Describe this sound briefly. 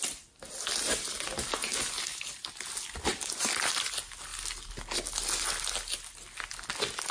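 Hands squeezing, stretching and folding thick slime mixed with small foam beads, giving irregular sticky crackles and pops.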